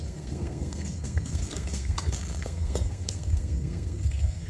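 Water poured from a stainless steel bottle into a metal camping cup, trickling, with a few light clicks of metal.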